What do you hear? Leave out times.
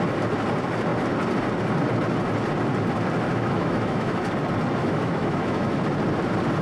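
Automatic car wash machinery heard from inside the car: a steady, loud rushing noise.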